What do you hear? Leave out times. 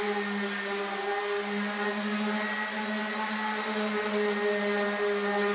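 Electric orbital sander running steadily as it is worked over the plywood cabinet panels, a constant motor hum that wavers slightly in pitch as the pad is pressed and moved on the wood.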